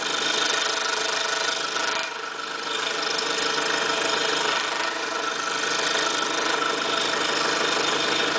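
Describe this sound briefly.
Scroll saw running steadily, its fine 2/0 blade sawing through a stack of three layers of 1/8-inch plywood: a steady motor hum with fast, even blade strokes.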